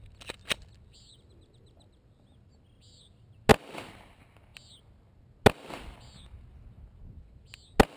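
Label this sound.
pistol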